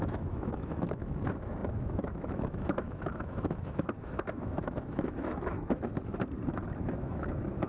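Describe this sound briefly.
Summer toboggan sled running down its trough track, a continuous rumbling and rattling full of quick clacks and knocks.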